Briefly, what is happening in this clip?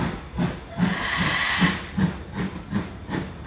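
BR Standard Class 2MT 2-6-0 steam locomotive pulling away from a stand.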